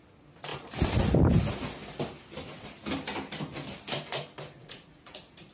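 A pet crow attacking a wild bird's feather: a loud scuffling flurry about a second in, then a run of irregular sharp taps and clatters on the hard tabletop, stopping shortly before the end.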